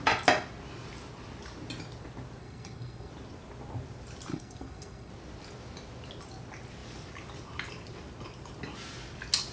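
Metal forks clinking and scraping on dinner plates while eating, a handful of sharp clicks spread a second or two apart, the loudest just after the start and near the end, over a low steady hum.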